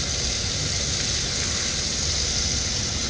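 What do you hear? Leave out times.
Surf washing on a sandy beach.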